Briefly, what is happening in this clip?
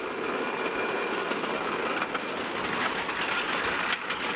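A 10.25 in gauge miniature railway train running, heard from an open coach: a steady rumble of wheels clattering over the rail joints, with faint high wheel squeals now and then.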